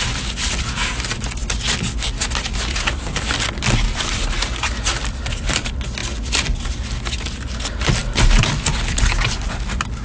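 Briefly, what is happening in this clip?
Dry cattail leaf strips crinkling, rustling and snapping as they are interlaced by hand into a weave.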